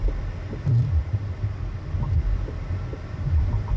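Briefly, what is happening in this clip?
Low, uneven rumble inside a moving car: road and engine noise with irregular throbbing thumps.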